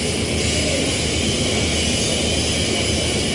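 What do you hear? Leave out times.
A steady, loud mechanical roar of workshop machinery, even in level, with no sound from the welding arc standing out above it.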